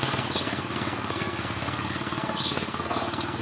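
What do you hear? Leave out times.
A motor vehicle passes slowly.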